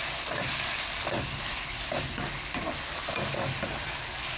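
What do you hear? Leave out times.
Garlic, onion and tomato sizzling in hot oil in a nonstick wok, with frequent spatula scrapes and taps against the pan.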